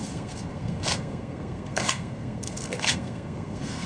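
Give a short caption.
A chef's knife chopping crispy country ham on a wooden cutting board.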